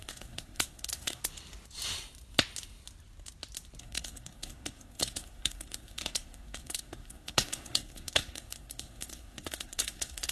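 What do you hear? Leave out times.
Wood campfire crackling and popping with a steady run of sharp snaps, broken by a few short spells of hissing.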